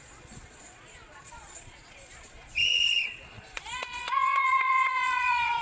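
A short steady whistle blast about two and a half seconds in, then a long high call that holds its pitch for about two seconds before sliding down, over crowd chatter and a few sharp clicks.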